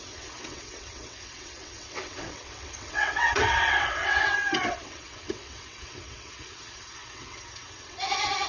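A rooster crowing once, a call of under two seconds that drops in pitch at its end, with a sharp knock in the middle of it. A brief second call from the fowl comes near the end.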